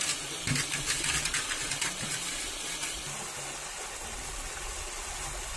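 A large cooking pot being scrubbed and rinsed by hand in shallow stream water: splashing and scraping for the first two seconds or so, then the steady rush of running water.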